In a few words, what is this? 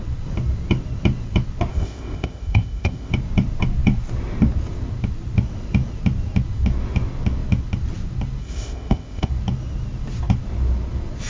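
stylus tapping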